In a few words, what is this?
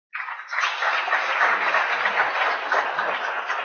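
applause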